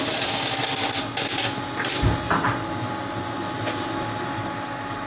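A fast run of small clicks and rustling for about a second and a half, followed by a few separate sharp clicks, over a faint steady hum.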